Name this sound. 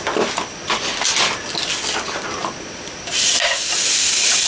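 frying steak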